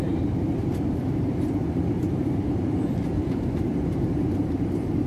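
Steady, low rumble of an airliner's cabin in flight: engine and airflow noise heard from a window seat.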